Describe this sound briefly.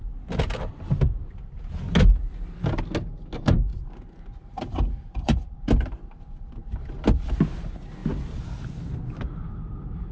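A car's doors, switches and fittings being worked by hand: a run of sharp clicks and knocks at uneven intervals.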